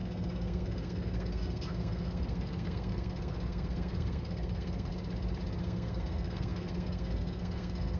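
Diesel train engine running with a steady low drone and a constant hum.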